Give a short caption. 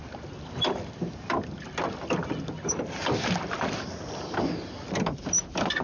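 Oars working in the oarlocks of a rowboat as it is rowed round, giving irregular knocks and clunks.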